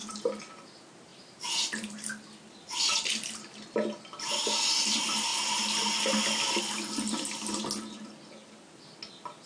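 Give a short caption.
Bathroom tap turned on and off in short spurts, water splashing into a ceramic washbasin.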